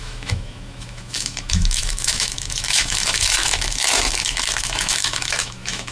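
Crinkling plastic and rustling card stock as trading cards are handled, a dense crackle that builds from about a second in and peaks in a sharp crinkle about three and a half seconds in before fading.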